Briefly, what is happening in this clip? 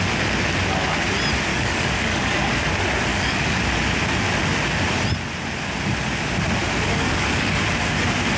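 Steady rushing outdoor noise.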